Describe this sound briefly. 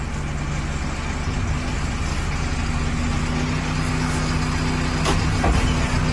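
Case 580 Super M backhoe's four-cylinder diesel engine running steadily, heard from inside the cab.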